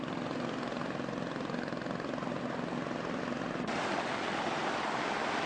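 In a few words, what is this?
motor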